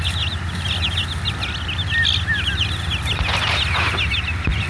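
A brood of young chicks peeping constantly, many short high chirps overlapping, with a few lower calls among them, over a steady low hum. A single sharp click about four and a half seconds in.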